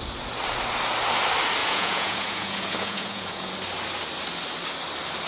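Steady high-pitched outdoor hiss with a faint low hum beneath it.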